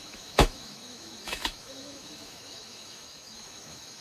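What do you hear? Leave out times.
Steady high-pitched chorus of insects, broken by a few short sharp clicks.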